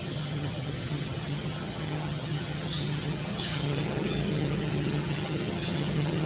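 Steady outdoor background of a low motor-vehicle hum, with several short high chirps that rise and fall, starting about one and a half seconds in.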